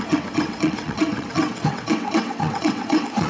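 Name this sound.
drums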